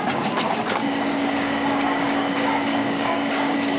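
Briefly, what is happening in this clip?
Restaurant kitchen background noise: a steady machine hum under rushing noise with scattered clicks and clatter, the hum changing pitch and character several times.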